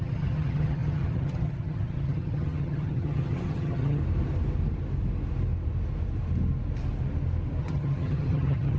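MAZ-206 city bus driving between stops, heard from inside the passenger cabin: a steady low engine and road rumble with a few faint rattles.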